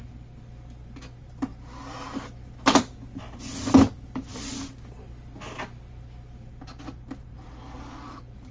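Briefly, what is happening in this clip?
Sharp clicks and knocks from hands handling a metal-framed card case with latches.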